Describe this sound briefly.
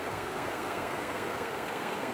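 Creek water rushing steadily over a wide, low cascade of stepped rock ledges.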